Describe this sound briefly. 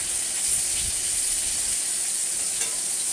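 Koi fish (climbing perch) pieces and eggplant slices sizzling steadily as they fry in hot oil in an aluminium karahi, with a couple of light taps of a metal spatula against the pan.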